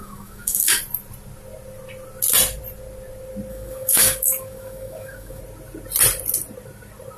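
Kitchen knife slicing a raw carrot into rounds on a bare hard tabletop: four crisp cuts, each a sharp snap of the blade through the carrot onto the table, spaced about a second and a half to two seconds apart, the last two each followed by a smaller second click.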